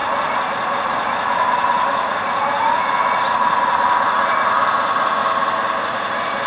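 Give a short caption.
Hydraulic pump of a 1/14-scale CAT 330F RC excavator whining steadily as the boom and bucket work. Its pitch sags and bends briefly a few times as the hydraulics take load.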